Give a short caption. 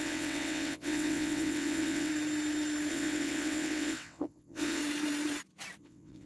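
An electric motor running with a steady hum under a loud rushing hiss.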